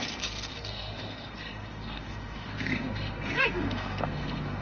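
Griffon puppies play-fighting, giving short high yelps; the loudest is a single brief yelp, rising then falling in pitch, about three and a half seconds in.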